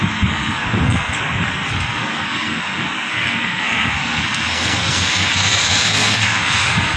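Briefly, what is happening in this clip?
An airplane flying over.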